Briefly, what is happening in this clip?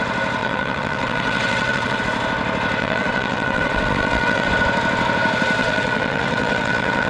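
Kubota ZT120 single-cylinder diesel engine on a two-wheel walking tractor, running steadily under load while ploughing a muddy paddy. It grows gradually louder as the tractor comes closer.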